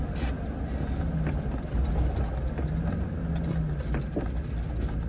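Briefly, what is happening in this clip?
Land Rover Defender TD5's five-cylinder turbo-diesel running under way with no bonnet and a straight-pipe exhaust exiting through the engine bay. The engine note rises and falls with throttle, with a faint high turbo whistle rising and falling a few times.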